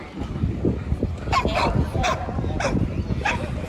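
American Pit Bull Terriers barking and yipping: a run of about five short, sharp barks spread over two seconds.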